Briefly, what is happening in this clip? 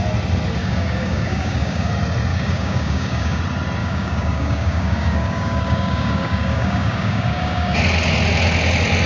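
Massey Ferguson 385 tractors' diesel engines running steadily as they drag levelling blades through sand.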